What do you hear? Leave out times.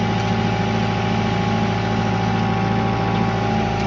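Motor of a crane hoisting a miniature steam locomotive, running steadily with a whine over a low hum.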